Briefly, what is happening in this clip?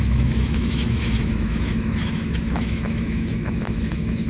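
Garden ambience: a steady high insect trill throughout, with scattered soft clicks and rustles close by.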